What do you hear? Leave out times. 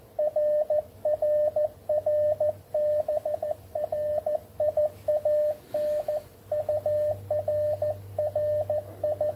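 Morse code (CW) on 20 metres from an Icom IC-7300 transceiver: a single steady tone keyed on and off in dots and dashes, sent almost without pause, over a low steady hum.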